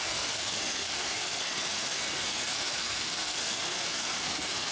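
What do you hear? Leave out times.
Waterfall: water pouring down a rock face in a steady, even rushing hiss.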